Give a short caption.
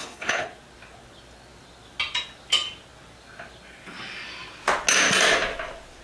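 Kohler toilet's porcelain tank being set onto the bowl and positioned: scattered sharp clinks and knocks of porcelain and mounting hardware.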